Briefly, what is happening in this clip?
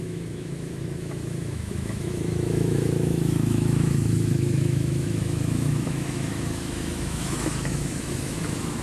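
Road traffic going by close at hand.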